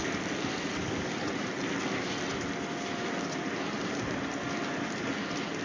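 Steady rumble and hiss of a railway station platform beside a standing passenger train, even throughout with no distinct events.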